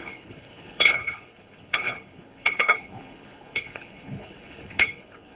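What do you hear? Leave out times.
A metal ladle stirring thick chicken masala in a large metal pot.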